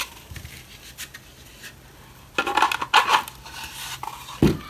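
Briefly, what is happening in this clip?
Hard 3D-printed plastic blaster parts being handled: clicks, scrapes and light knocks as the pieces are picked up and turned.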